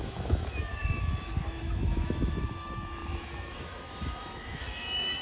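The electric motor and propeller of an FMS Corsair radio-controlled model plane whining faintly as it flies overhead, the pitch gliding slowly up and down as it passes, over a low rumble.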